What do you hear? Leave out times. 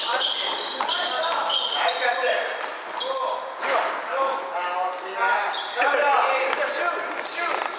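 Basketball play on a wooden gym floor: sneakers squeaking in many short, high chirps as players run and cut, with the ball bouncing and thudding on the boards.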